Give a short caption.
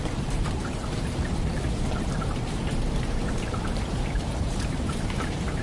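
Steady rain falling on rainforest foliage, with many individual drops striking close by.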